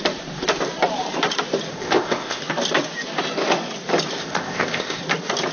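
Steps and knocks of someone climbing a steep staircase: a run of sharp, irregular clicks, about two a second.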